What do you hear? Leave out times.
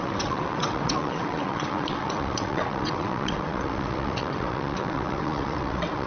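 Crisp, irregular crunching clicks of someone biting into and chewing slices of raw, sour unripe mango, over a low steady room hum.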